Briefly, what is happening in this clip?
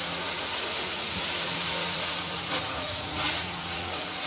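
Devil 380 radio-controlled helicopter hovering, a steady whine of its motor and spinning rotors.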